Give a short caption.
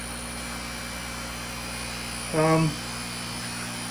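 Steady electrical hum of a fish room's aquarium air pumps and equipment, running continuously.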